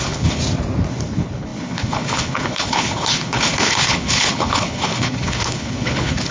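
Paper banknotes and envelopes being handled: dry rustling with quick, crisp flicks of paper, thickest from about two to four and a half seconds in.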